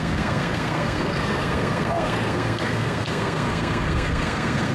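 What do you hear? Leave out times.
A steady low engine drone with a faint steady whine above it, and faint distant voices now and then.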